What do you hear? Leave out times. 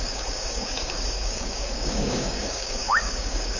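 Steady insect chorus, a fast, even pulsing trill that continues throughout. Over it come a few whistled calls.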